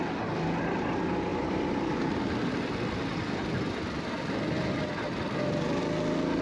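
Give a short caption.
Racing kart's small engine running hard under the driver, its pitch climbing on each straight and falling back into the corners, several times over.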